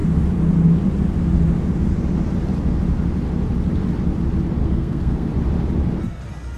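Passenger ferry's engines giving a steady low rumble and hum, with wind and sea noise on the deck. The level falls sharply about six seconds in, leaving a quieter hum.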